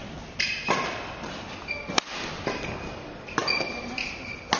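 Badminton rally: a string of sharp racket strikes on the shuttlecock, about one a second, the loudest a little past two seconds in, mixed with short high squeaks of shoes on the court floor.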